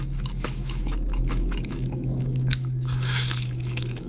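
Close-up mouth sounds of biting into and chewing crispy fried chicken: many small crackling crunches, with one bigger crunch late on, over a low steady hum.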